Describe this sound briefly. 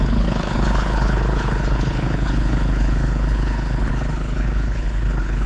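Large old single-cylinder desi oil engine, a local copy of a Ruston, running steadily with a low, even chug.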